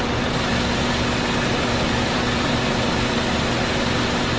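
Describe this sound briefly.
Steady hum of an idling vehicle engine.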